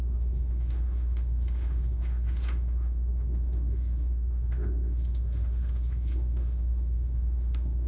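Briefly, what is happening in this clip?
Steady low rumble with a faint steady hum above it, unchanging throughout.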